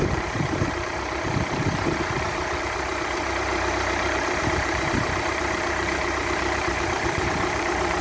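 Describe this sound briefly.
Tractor engine running steadily while the front-end loader is lowered to push a steel T-post into the ground.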